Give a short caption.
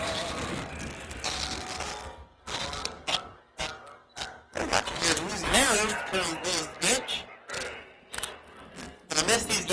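A girls' drill or step team chanting and shouting in the street, with sharp percussive hits from claps or stomps mixed in at irregular intervals.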